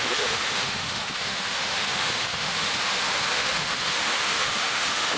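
Steady rush of running water in a concrete trout-hatchery raceway.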